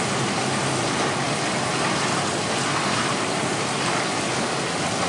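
Steady hiss of stormy weather outdoors: rain and wind, with traffic on wet pavement, and no distinct sounds standing out.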